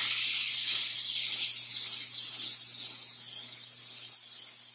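Meng MT-001 airbrush spraying paint onto paper in a wide stroke: a hiss of air and paint that starts abruptly, holds for about three seconds, then fades off gradually.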